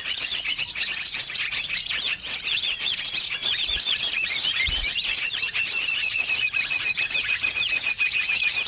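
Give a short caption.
A dense, loud chorus of many small songbirds calling and chirping over one another.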